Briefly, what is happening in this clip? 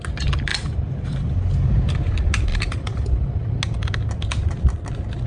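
Irregular small plastic clicks, taps and clatter as a small screwdriver works the battery-cover screws of a toy RC drift car and its pistol-grip transmitter and the plastic parts are handled, over a steady low rumble.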